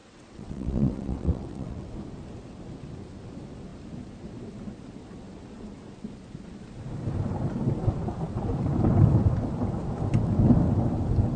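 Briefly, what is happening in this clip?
Thunderstorm: rain falling steadily while thunder rolls.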